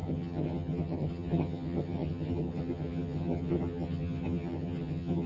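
Dragon boat crew paddling at race pace: paddle blades striking and pulling through the water amid the rush of the hull moving through it.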